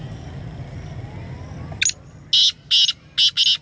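Male black francolin calling: a short opening note about halfway through, then four loud, harsh notes in quick succession, roughly half a second apart.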